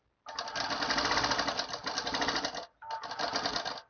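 Household sewing machine running in three bursts of rapid, even needle strokes: a long run of about two and a half seconds, a shorter one of about a second, and a brief one near the end. It is stitching a seam one presser-foot width from the fabric edge.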